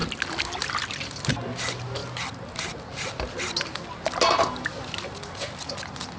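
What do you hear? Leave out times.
Hands splashing and rubbing vegetables in a metal bowl of water.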